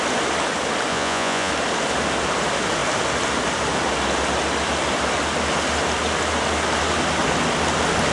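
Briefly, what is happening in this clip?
Shallow river rapids rushing and splashing over boulders in a steady, unbroken rush of water.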